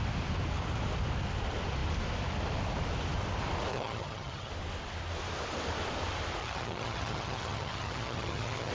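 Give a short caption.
Wind buffeting the microphone with a low rumble, over the wash of a choppy, whitecapped sea.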